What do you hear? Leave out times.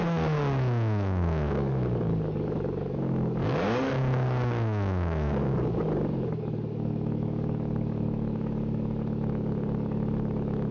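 Nissan Sentra 1.8-litre four-cylinder engine running with no exhaust fitted, straight from the open flange, just after a cold start.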